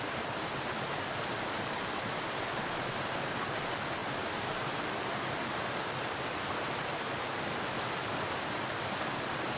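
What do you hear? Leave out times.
Rushing water: a steady, even wash of running water.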